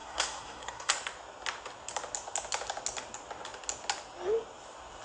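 Quick, irregular tapping clicks close to the microphone, like typing, coming thickest in the middle, with one short rising squeak about three-quarters of the way through.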